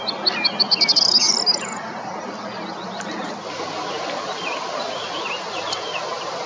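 Corn bunting singing once: a run of short notes that speed up into a high trill, about two seconds long. Fainter short bird chirps follow, over steady background noise.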